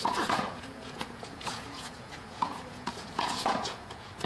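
A one-wall handball rally: irregular sharp smacks of the small rubber ball being hit and striking the wall and court, about seven in all, mixed with players' running footsteps.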